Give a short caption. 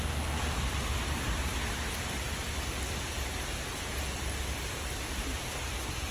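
Steady rain falling, an even hiss with a low rumble underneath.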